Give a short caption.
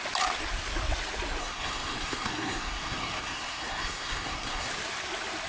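Steady rushing water noise.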